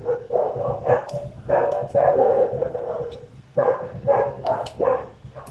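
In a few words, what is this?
dog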